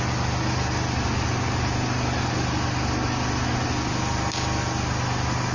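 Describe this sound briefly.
Steady low hum of a running machine, even throughout, with one sharp click late on and a fainter one shortly after.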